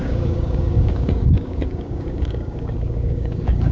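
A 2006 Mazda RX-8's 1.3-litre twin-rotor rotary engine idling with a low, steady hum. A single thump of the phone being handled sounds about one and a half seconds in.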